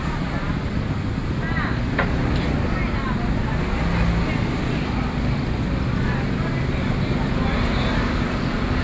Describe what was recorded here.
In the corner, Traffic Sound, Cries of street vendors, Traditional Market